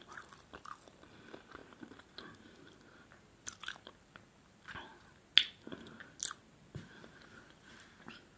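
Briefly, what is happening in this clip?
Close-up chewing of crunchy salted popcorn, with crisp crunches coming in irregular bursts.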